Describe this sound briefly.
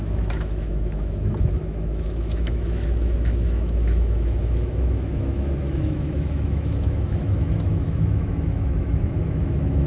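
VW California camper van's engine and tyre rumble heard from inside the cab while climbing a winding mountain road, with the engine note rising and falling through the bends.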